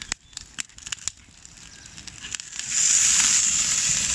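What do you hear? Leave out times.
Marinated roast beef sizzling on the hot grate of a charcoal kettle grill: a few metal tong clicks.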